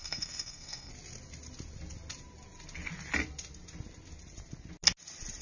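A plastic spatula gives a few faint knocks and scrapes as a pan-fried chapati sandwich is lifted out of a non-stick pan and set on a plate, over a faint fading hiss from the hot ghee.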